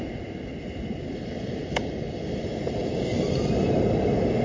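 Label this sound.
ocean waves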